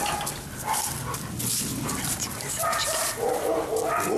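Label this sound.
dog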